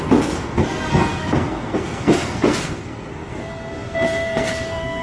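Passenger train passing close by and pulling out, its wheels clicking over the rail joints in pairs about once a second over a steady rumble. The clicking dies away about three seconds in as the last carriage passes, and a few thin steady tones start soon after.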